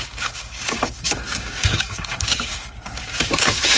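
A sheet of patterned paper being handled and refolded by hand: irregular soft rustles, rubs and light taps as flaps are folded and tucked under, with a busier cluster near the end.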